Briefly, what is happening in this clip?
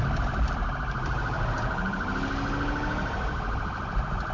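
Police patrol car driven hard, heard from inside the cabin: steady engine and road noise, with the engine's pitch climbing several times as it accelerates.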